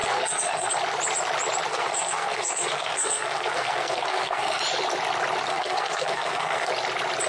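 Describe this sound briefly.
Garden water fountain trickling steadily.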